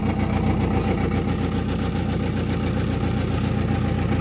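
Large 3D-printed pulse motor running steadily on about 21–22 volts, its eight-magnet rotor spinning past air-core coils. It gives a steady hum with fast, even pulsing.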